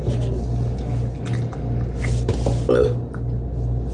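A short, loud burp about three seconds in, followed by a brief laugh, over faint clicks of a fork and a steady low hum.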